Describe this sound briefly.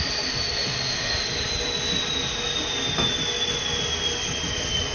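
A shop machine running steadily.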